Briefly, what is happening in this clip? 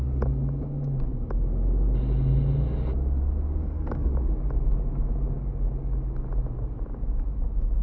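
Car engine and cabin noise heard from inside the car.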